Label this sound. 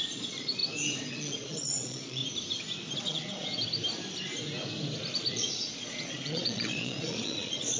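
finch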